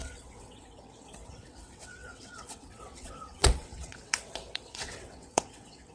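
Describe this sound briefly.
Pink glitter slime being stretched and pinched by hand, giving scattered wet clicks and pops.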